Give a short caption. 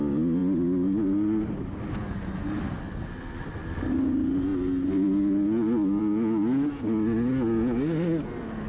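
KTM XC-W dirt bike engine revving up and down in short bursts as the throttle is worked on and off.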